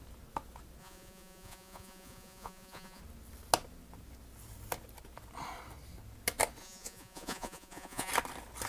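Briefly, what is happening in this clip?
Plastic seal being picked at and peeled off a Yu-Gi-Oh! starter deck box. Scattered sharp clicks and taps come from the handling.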